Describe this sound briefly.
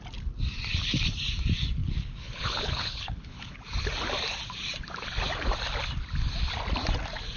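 Shallow saltwater sloshing and splashing in uneven pulses as someone wades through it, with wind rumbling on the microphone.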